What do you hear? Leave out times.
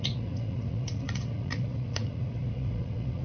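Large cooked prawns being peeled by hand: a scattered series of small crackling clicks as the hard shells are pulled and snapped apart.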